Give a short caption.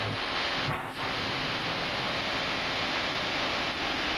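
A steady, fairly loud hiss of noise, like static on an audio line.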